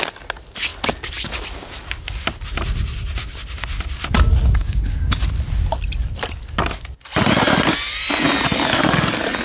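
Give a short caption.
Hands mixing damp feeder groundbait in a plastic bucket.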